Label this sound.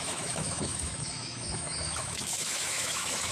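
pouring water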